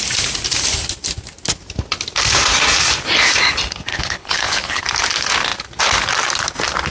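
Newspaper covering a playpen floor crinkling and rustling under two kittens wrestling on it, in irregular bursts, the loudest about two seconds in.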